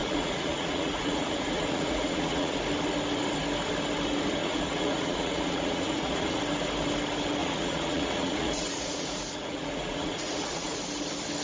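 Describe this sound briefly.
Iwata Hakone spray gun hissing as it sprays clear coat, over a steady rush of air with a constant hum.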